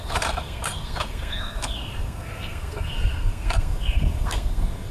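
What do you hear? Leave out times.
Outdoor background with birds chirping in short calls over a steady low rumble, and scattered clicks and knocks as the mower's folding handle is moved by hand.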